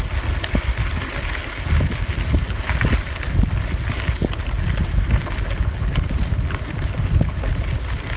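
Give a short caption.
Wind buffeting the microphone while riding a bicycle along a dirt trail, with the tyres crunching over the ground and small rattles and clicks from the bike.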